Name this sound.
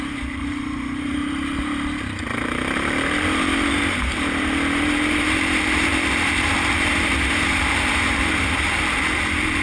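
ATV engine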